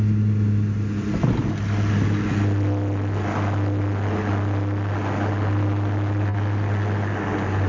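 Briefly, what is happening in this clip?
Small turboprop plane's engines and propellers droning steadily, heard from inside the cabin during the landing at Lukla.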